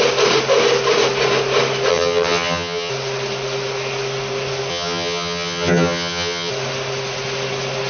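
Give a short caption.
Kitchen handling sounds at the stove over a steady low hum.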